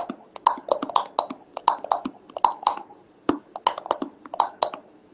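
A quick, loosely rhythmic series of sharp clicks and taps, about four a second, that stops a little before the end.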